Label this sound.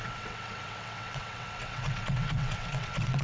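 computer keyboard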